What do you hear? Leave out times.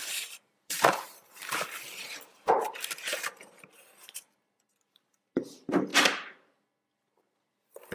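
Clear plastic bags of loom rubber bands crinkling and rustling in the hands as they are taken out of a cardboard box and set down, with a few soft knocks from the box and packaging.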